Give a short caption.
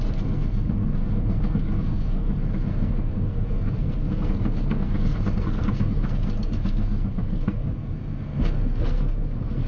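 Cat 963K track loader's diesel engine running steadily under work.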